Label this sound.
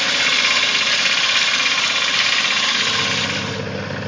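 leaking water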